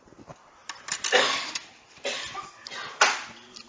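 A man coughing three times, about a second apart, each cough sharp at the start and fading quickly.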